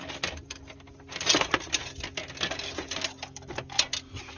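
Handling noise as a black plastic air-suspension line is pulled and fed through a car's spare-tire well: quick irregular clicks, taps and rustles, with a burst of louder knocks about a second in. A steady low hum runs underneath.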